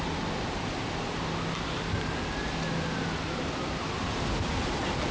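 Steady background hiss with a faint low hum, a faint tone that slowly rises and falls in pitch through the middle, and one soft click about one and a half seconds in.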